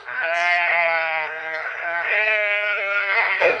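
Goat bleating: one long, wavering bleat lasting about three seconds.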